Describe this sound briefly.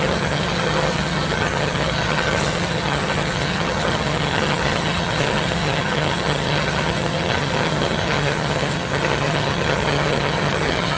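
Nathan P5 air horn on a BNSF GE ES44AC locomotive sounding as the engine passes.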